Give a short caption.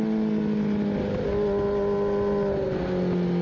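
2014 Kawasaki ZX-10R's inline-four engine at full track pace with wind rush: it accelerates through the gears, its pitch climbing with short drops at each upshift.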